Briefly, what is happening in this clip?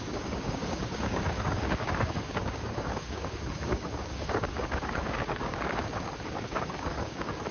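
Wind buffeting the microphone over the rush of spray and water off the hull of a motor yacht running fast.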